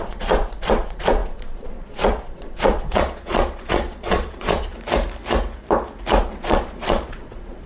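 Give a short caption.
A kitchen knife slicing a green onion on a wooden cutting board.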